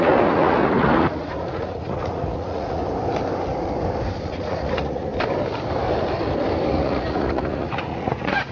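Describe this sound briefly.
Skateboard wheels rolling loud over rough pavement, with sharp clacks of the board popping and landing. The rolling noise changes abruptly several times.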